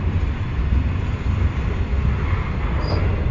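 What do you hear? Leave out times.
Grain hopper wagons of a freight train rolling steadily past: a continuous low rumble of steel wheels on rail, with scattered clicks and knocks over the rail joints and a faint wheel squeal now and then.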